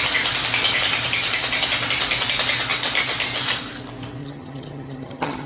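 Ice rattling hard and fast inside a stainless steel tin-on-tin cocktail shaker as an espresso martini is shaken. The shaking stops a little under three and a half seconds in, and a couple of sharp metal knocks follow near the end.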